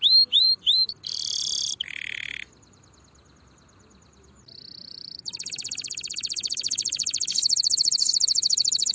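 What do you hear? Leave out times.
Domestic canary singing.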